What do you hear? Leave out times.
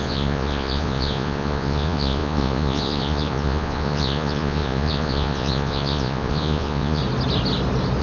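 UK level crossing warning alarm sounding steadily, with birds chirping high above it.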